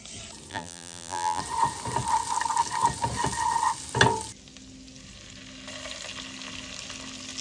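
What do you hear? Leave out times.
Butter and salmon fillets sizzling in oil in a non-stick frying pan.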